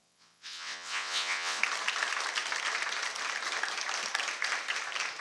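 An audience applauding, a short pause then steady clapping that begins about half a second in.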